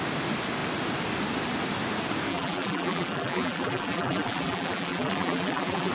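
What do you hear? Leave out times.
Flood-swollen river running fast in a strong current: a steady, even rush of water.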